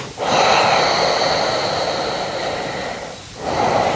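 A woman's long, soft breath out, lasting about three seconds and slowly fading.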